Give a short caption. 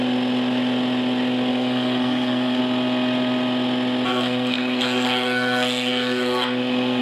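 Combination jointer and table-saw machine running with a steady motor hum. A board is fed over the jointer cutterhead in short passes, heard as about seven brief bursts of cutting noise in the first two-thirds.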